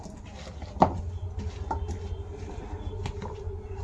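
Spatula stirring a chopped chickpea salad in a bowl: soft scraping and light taps against the bowl, the sharpest tap about a second in.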